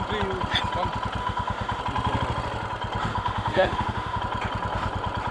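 Motorcycle engine idling low as the bike creeps along at walking pace, making an even, rapid chug of exhaust pulses. Faint voices of people nearby come through briefly.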